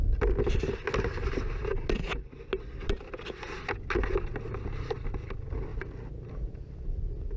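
Handlebar-level clatter from a 1997 Kawasaki KDX220 two-stroke dirt bike on a dirt trail: sharp knocks and rattles, about six loud ones in the first half, then lighter scattered ticks, over a low rumble.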